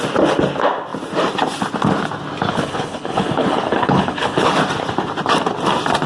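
Cardboard retail box being handled and turned over in the hands: scattered light knocks, scrapes and rustles of the card.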